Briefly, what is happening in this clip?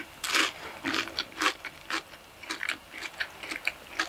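Close-miked chewing and biting of Panda Express food: wet mouth clicks and smacks throughout.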